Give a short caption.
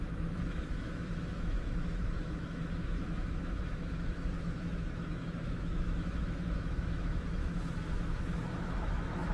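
Kubota L4060 tractor's diesel engine running steadily while a snag is winched over.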